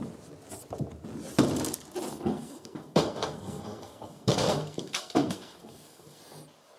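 Handling noise of a polyester (fibreglass) car bonnet being carried in and laid down on a felt-covered stand: several knocks and bumps with rustling scrapes in between.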